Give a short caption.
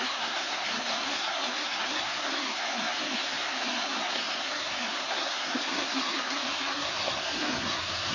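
A small waterfall of water pouring and splashing over mossy rocks into a shallow pool, a steady rush.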